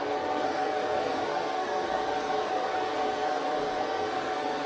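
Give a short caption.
HP ProLiant DL380 G3 server's cooling fans running steadily: an even whirring rush with a steady whine on top.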